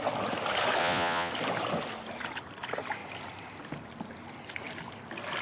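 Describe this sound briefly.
Water lapping and trickling around a small boat being paddled.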